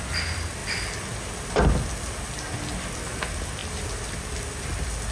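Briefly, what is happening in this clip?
Steady rain falling.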